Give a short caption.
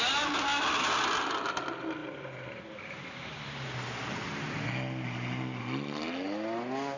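Car engines running and revving hard as cars pull away.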